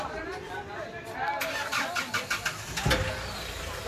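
A car engine being started: the starter cranks in a rapid run of strokes, then a low thump about three seconds in as the engine catches and settles into a low steady running, with voices over it at the start.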